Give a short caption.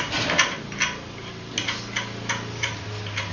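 Scattered clicks and knocks from a manual die-cutting roller press being handled, as its metal frame and parts are gripped and a wooden cutting die and plastic cutting board are slid and set on the press bed.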